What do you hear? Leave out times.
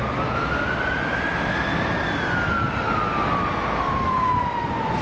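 Road traffic noise.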